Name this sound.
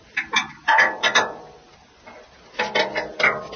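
steel rods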